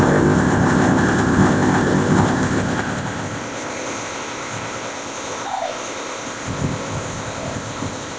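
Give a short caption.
Lahar flood, a volcanic mudflow of water, mud and rock, rushing down a river channel as a steady noisy rush.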